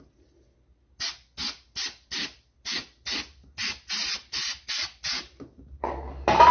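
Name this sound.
spray can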